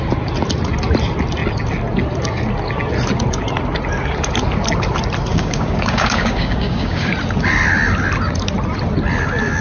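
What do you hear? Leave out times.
Waterfowl on a loch: a few short calls against a steady low outdoor rumble.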